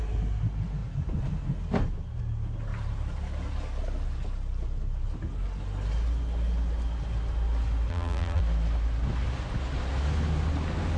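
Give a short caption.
Boat engine running steadily under way.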